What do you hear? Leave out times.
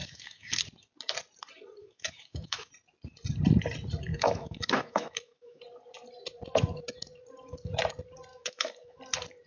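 Cats gnawing raw bones: irregular bouts of wet chewing and cracking crunches, broken by short pauses.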